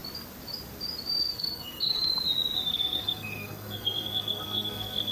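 High, thin wildlife calls: a run of short rising notes, then two long whistled notes of about a second and a half each, with a few brief lower notes between.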